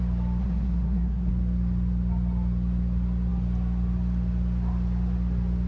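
A ferry's engines droning steadily: a loud, deep, unchanging hum made of several low tones.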